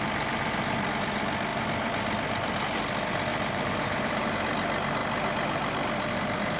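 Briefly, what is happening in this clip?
2001 John Deere 9400 4WD tractor's 12.5L diesel engine idling steadily, with no change in speed.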